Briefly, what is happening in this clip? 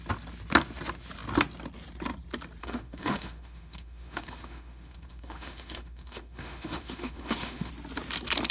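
Scattered clicks and light rustling of small objects being shuffled in a drawer.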